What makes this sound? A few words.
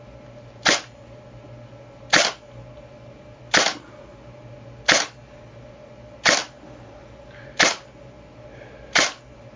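airsoft gun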